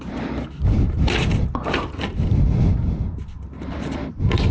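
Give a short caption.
Paper template pressed against an engine block and rubbed with the fingertips to mark the bolt holes, giving irregular scratching and rustling with a few light knocks.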